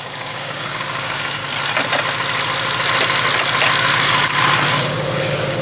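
A supercharged 2019 Ford Mustang GT's 5.0-litre V8 idling steadily with the hood open, then the hood slammed shut with a single loud thump near the end.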